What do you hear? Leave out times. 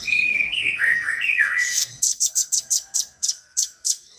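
Masteran birdsong of small songbirds (siri-siri kecil, red-billed rambatan or velvet-fronted nuthatch, and sogon): rapid runs of sharp, high chips and trills.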